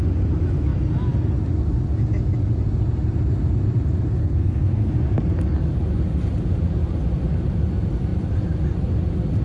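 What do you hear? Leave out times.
Steady low rumble inside an Airbus A350-900's cabin near the wing, from its Rolls-Royce Trent XWB engines at climb power shortly after takeoff.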